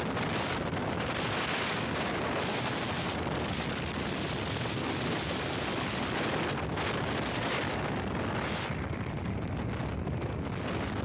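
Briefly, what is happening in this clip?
Loud wind buffeting the microphone on a Ranger bass boat running fast across a lake, coming and going in gusts. Under it are the boat's motor and the hull running on the water.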